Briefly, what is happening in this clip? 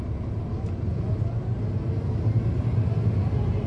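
On-board sound of a 2010 NABI 40-SFW transit bus's Cummins ISL9 inline-six diesel engine, with its engine cooling fans running.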